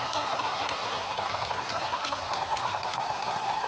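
Model Class 117 diesel multiple unit's DCC sound decoder playing the diesel engine running under power through its speakers, with light scattered clicks over it. It grows louder near the end as the model comes closer.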